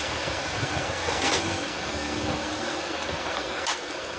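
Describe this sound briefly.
Irregular sharp clicks and knocks of a screwdriver and plastic covers as an HP LaserJet 1020 Plus printer's casing is taken apart, over a steady background rumble.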